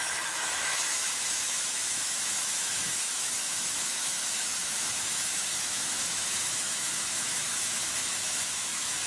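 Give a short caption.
Andrew Barclay 0-4-0 saddle tank steam locomotive blowing steam through its open cylinder drain cocks.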